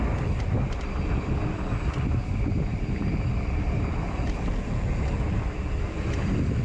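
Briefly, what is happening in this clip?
Wind buffeting the microphone on a mountain bike descending a dirt trail, mixed with the rumble of knobby tyres on dirt and the bike's rattles and knocks over rocks and roots.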